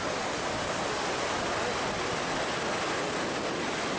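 Ocean surf breaking and washing up a sandy beach, a steady rushing wash of noise.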